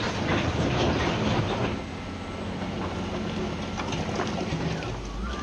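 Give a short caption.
Caterpillar 966G wheel loader working rock.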